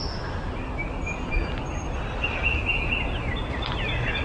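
Woodland birds singing and calling: faint short high whistles, then a run of quick downward-sweeping chirps in the second half, over a low steady background rumble.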